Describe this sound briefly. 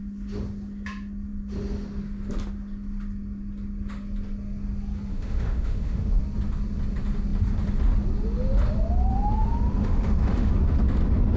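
Class 717 electric train pulling away, heard from inside the carriage: a steady hum while it stands.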